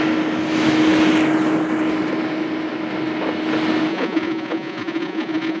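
Steady hum of commercial kitchen equipment, a constant drone with one low held tone, with a short clatter right at the start.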